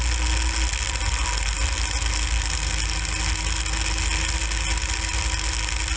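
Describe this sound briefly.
Go-kart's small gasoline engine running while the kart drives over snow, its note slowly rising and falling with the throttle over a heavy low rumble.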